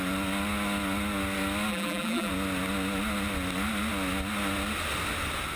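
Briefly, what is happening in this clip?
Honda CRF250R's single-cylinder four-stroke engine running hard under load, its revs rising and falling as the throttle and gears change.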